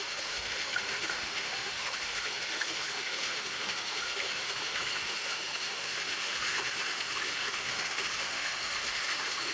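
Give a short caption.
Shallow rocky stream running over stones, a steady rush and trickle of water, with a thin steady high whine above it.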